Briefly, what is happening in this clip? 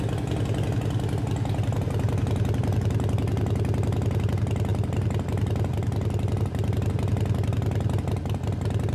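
Harley-Davidson Sportster Roadster's air-cooled V-twin idling steadily through Vance and Hines shorty pipes with baffles.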